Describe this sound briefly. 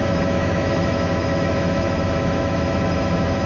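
Helicopter in steady flight heard from inside the cabin: an even engine and airframe noise with a constant whine made of several steady tones.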